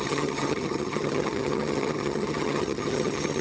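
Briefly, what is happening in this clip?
Small multirotor drone running steadily in flight: a constant rush of propeller wash and motor noise over the on-board camera's microphone, with a thin steady high whine.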